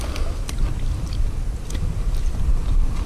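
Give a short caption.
Rustling and handling noise with scattered small clicks and snaps as someone moves through weeds and dead wood at the water's edge, over a low rumble on the microphone.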